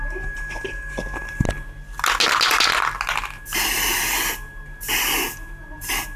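Aerosol spray paint can: a loud rattle about two seconds in, then three short bursts of spray hissing, the last the briefest.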